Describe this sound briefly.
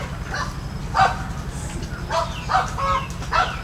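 Several short, sharp animal calls spaced irregularly, with a few thin, high, falling chirps between them.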